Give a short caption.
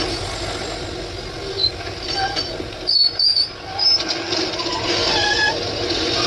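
Model English Electric DG diesel locomotive and its train of wagons running slowly along the layout track. The run has scattered short squeals at varying pitches.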